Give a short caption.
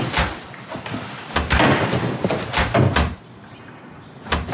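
A series of sharp knocks and clatters of furniture and household things being handled during a search. A quiet gap follows.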